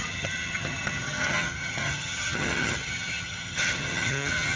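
Trials motorcycle engine blipped in short revs about three times, each rising and falling in pitch, over a steady low running hum, as the bike is worked up a ramp onto a truck roof.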